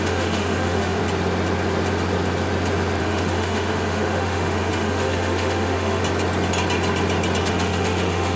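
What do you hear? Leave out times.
A Farmall 1066 tractor's six-cylinder turbo-diesel engine running steadily as it drives along mowing, with an even low drone throughout.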